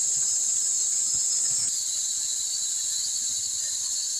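Insects, such as cicadas, buzzing in a steady high-pitched drone that drops slightly about two seconds in.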